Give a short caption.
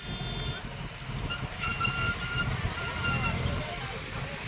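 Motorcycle engines and road rumble from riding in a dense pack of motorbikes. Horns honk over it.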